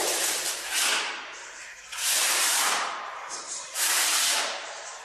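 Putty knife scraping and spreading tile adhesive over a concrete floor to level it, in about four separate strokes, one of them short and sharp about a second in.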